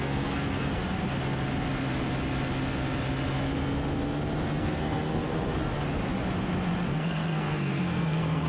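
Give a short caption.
Sodikart RX250 rental kart engine heard onboard at racing speed, its pitch dropping when the driver lifts for corners and climbing again on the straights several times. A steady rush of wind and road noise runs underneath.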